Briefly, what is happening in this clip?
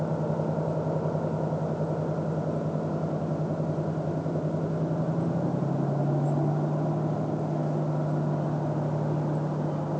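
JR Freight DF200 diesel-electric locomotive's engine working steadily under load, heard out of sight and growing slowly louder.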